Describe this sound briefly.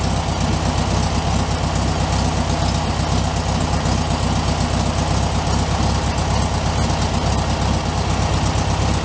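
1964 Volkswagen Beetle's 1500cc air-cooled flat-four idling steadily, warmed up and off the choke, while its idle is being tuned at the carburetor.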